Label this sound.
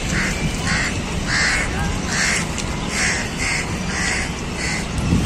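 crow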